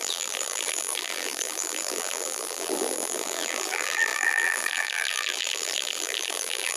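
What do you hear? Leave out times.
Wild birds chirping and calling, with a high-pitched insect trill pulsing on and off throughout.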